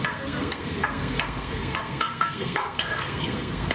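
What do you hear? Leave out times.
Two metal spatulas rapidly clanging and chopping against a large flat iron tawa griddle as mutton is minced and stirred in hot oil.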